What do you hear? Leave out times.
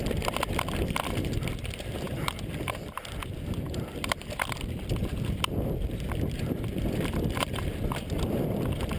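Mondraker Kaiser downhill mountain bike riding fast down a rough dirt and gravel trail: a steady rumble of knobby tyres on the loose surface, with a constant clatter of sharp knocks from the chain, frame and suspension over the bumps.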